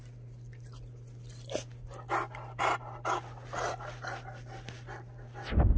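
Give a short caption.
Newfoundland dog panting in short, uneven breaths close to the microphone.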